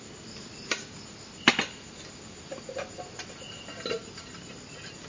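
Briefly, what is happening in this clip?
Night insects, crickets, chirping steadily with high thin trills and short repeated chirps. A few sharp knocks and small clatters break in.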